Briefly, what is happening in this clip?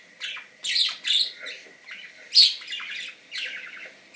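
Pet budgerigars chattering: a quick, irregular run of short, sharp chirps and squawks.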